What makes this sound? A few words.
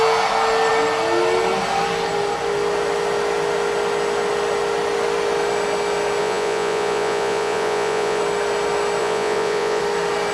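CNC router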